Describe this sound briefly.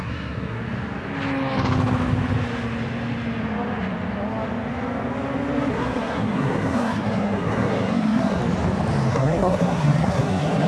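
Several RX2 rallycross cars, with naturally aspirated four-cylinder engines, racing in a pack. Their engines rev up and down through gear changes and corners.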